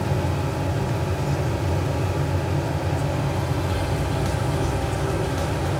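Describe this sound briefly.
A steady low mechanical hum with a light hiss above it, unchanging throughout, with a few faint ticks now and then.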